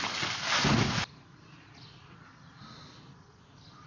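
Heavy plastic bags rustling and thudding as they are lifted into the back of a van, ending abruptly about a second in. Then faint outdoor quiet with a few distant bird calls.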